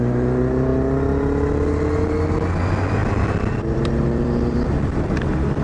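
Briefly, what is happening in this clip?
Kawasaki Ninja 1000's inline-four engine accelerating on the road.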